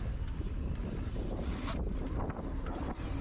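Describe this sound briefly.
Wind rushing over the microphone of a camera riding along on a mountain bike, with a steady low rumble and many small knocks and rattles as the bike runs over the dirt trail.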